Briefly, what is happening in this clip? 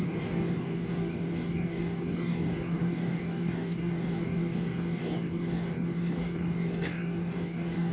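Jet airliner cabin noise while taxiing.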